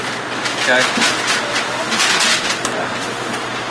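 Fast-food counter room tone: a steady low hum of ventilation, with a few short spoken words about a second in and a brief hissy noise about two seconds in.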